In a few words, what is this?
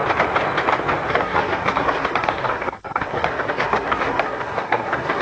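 train wagons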